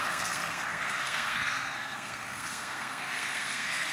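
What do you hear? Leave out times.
Jakadofsky 5000 turbine engine and main rotor of a large-scale RC Bell 412 model helicopter, flying low with a steady whining hiss and a thin high-pitched whistle. The sound sweeps in pitch as the helicopter passes.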